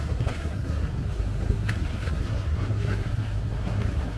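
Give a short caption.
A boat's engine running with a steady low rumble, with scattered light clicks and knocks over it.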